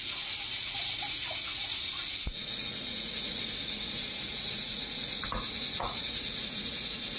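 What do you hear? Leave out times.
Metal spoon working a thick tuna, mayonnaise and egg-yolk filling in a plastic bowl and spooning it into halved boiled egg whites.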